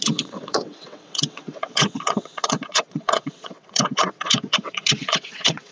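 Irregular metallic clicks and clacks of hand tools at work, several a second, with no steady machine sound underneath.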